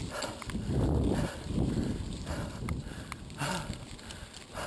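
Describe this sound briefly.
Mountain bike being ridden along a trail: tyres running over the surface, with scattered knocks and rattles from bumps and an uneven low rumble of wind on the microphone.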